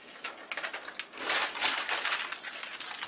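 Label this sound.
paper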